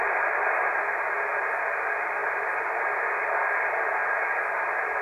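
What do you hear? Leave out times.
Steady hiss of band noise from an HF transceiver's speaker while it is tuned across the 20 m amateur band. No stations are heard: an empty, inactive stretch of the band.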